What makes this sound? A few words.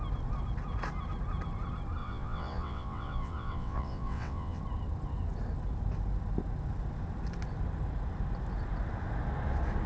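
bird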